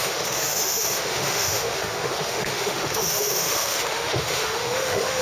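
Wind buffeting the microphone over the wash of water, with a single sharp knock about four seconds in.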